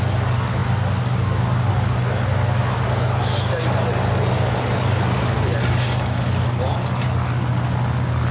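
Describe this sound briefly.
Radial piston engines of Douglas C-47/DC-3 Dakotas running as the twin-engined aircraft roll past on grass one after another: a loud, steady low drone with propeller noise.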